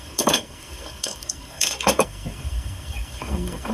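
A steel knife blade clicking and clinking against oyster shells as an oyster is pried open. There are several sharp clicks in the first half, the loudest about two seconds in.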